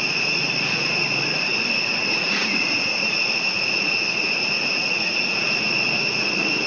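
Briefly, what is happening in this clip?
Steady, high shrill chorus of insects holding a few fixed pitches without a break.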